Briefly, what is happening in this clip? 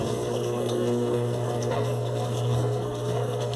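Electrolux LT15F top-loading washing machine draining.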